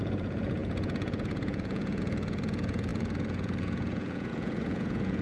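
Single-cylinder diesel engine of a Kubota walk-behind power tiller running steadily under load as it pulls a trailer, with a fast, even beat of firing pulses.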